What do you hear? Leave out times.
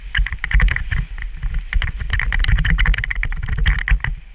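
Wind buffeting the camera's microphone while skiing downhill, with skis scraping and clattering over packed, groomed snow.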